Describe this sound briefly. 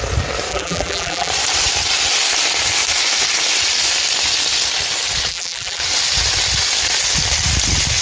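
Streaky bacon sizzling as it fries in a hinged cast-iron grill pan on a wood-burning stove: a steady hiss with many small pops.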